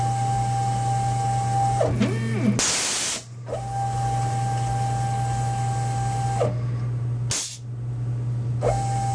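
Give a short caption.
CNC-converted X2 mini milling machine with an automatic tool changer running its program unattended.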